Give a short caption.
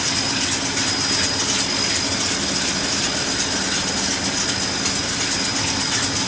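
Automatic box collector on a carton conveyor line running steadily: belts and rollers rattling with a dense stream of rapid clicks as flat cartons feed through, over a steady motor hum and a faint high whine.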